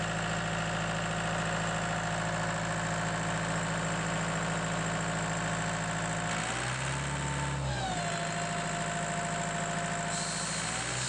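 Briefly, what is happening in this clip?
Caterpillar 3054B four-cylinder diesel running on a Sullair portable air compressor.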